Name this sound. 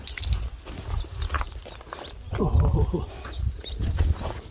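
animal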